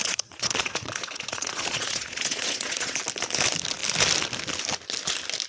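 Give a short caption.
Plastic packaging bag of croissants crinkling almost without a break as it is handled and pulled open at the top.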